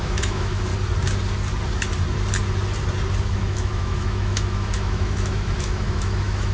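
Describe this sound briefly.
A boat engine running steadily at idle, with faint, irregular clicks from a hand pepper grinder cracking black peppercorns.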